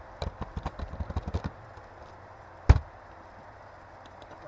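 Computer keyboard typing: a quick run of keystrokes for about two seconds, then a single much louder click about two and a half seconds in.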